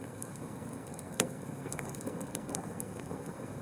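Wood campfire crackling, with scattered small snaps and one sharper pop about a second in.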